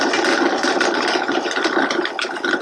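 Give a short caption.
High-speed blender running to shred soaked soy curls.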